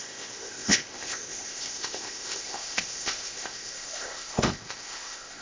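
A few scattered knocks against a steady hiss, the sharpest about half a second in, with a duller thump near the end.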